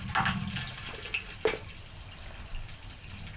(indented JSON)
{
  "title": "Unnamed Road, Malton, UK - pulling the bath plug ...",
  "date": "2020-11-20 18:05:00",
  "description": "pulling the bath plug ... olympus ls 14 integral mics ... on a tripod ...",
  "latitude": "54.12",
  "longitude": "-0.54",
  "altitude": "76",
  "timezone": "Europe/London"
}